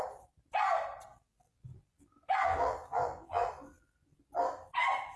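A dog barking in the background: short, sharp barks in several bouts of one to three.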